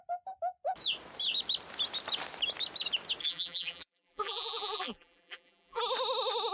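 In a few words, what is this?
animal calls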